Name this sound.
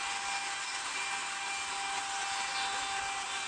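sawmill machinery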